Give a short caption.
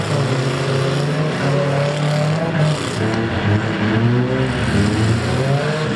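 Several demolition derby cars' engines revving at once, their pitch rising and falling as they push and manoeuvre in the arena.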